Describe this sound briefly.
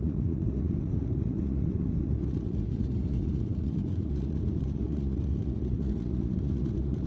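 Boeing 737-800's CFM56 jet engines and airflow heard from inside the cabin as the airliner rolls along the runway: a loud, steady low rumble that holds unchanged throughout.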